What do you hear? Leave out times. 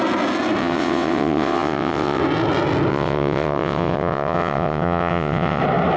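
Lockheed Martin F-35A's single Pratt & Whitney F135 turbofan running in afterburner, a loud, steady jet roar as the fighter climbs away.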